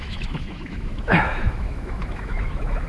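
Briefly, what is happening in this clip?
A diver hitting the water with a splash.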